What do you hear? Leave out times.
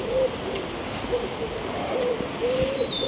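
Bird calls.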